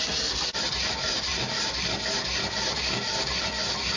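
A homemade Stirling engine running steadily, a rhythmic rubbing, swishing beat of a few strokes a second from its pistons and seals. There is no metallic knocking now that the hot pistons have been modified.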